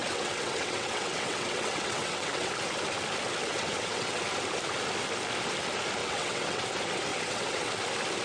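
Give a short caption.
River water flowing: a steady, even rush with no breaks or changes.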